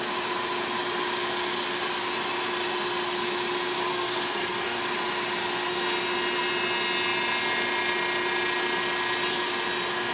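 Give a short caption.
Log-milling machine cutting into a log.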